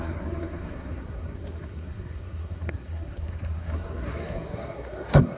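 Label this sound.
car engine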